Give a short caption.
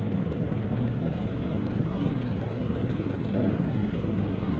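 A motor engine running steadily at an even idle, a constant low hum, with people's voices in the background.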